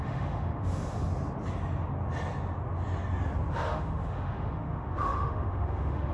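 A man breathing hard from exertion, with a sharp exhale or gasp about every second and a half, over a steady low hum.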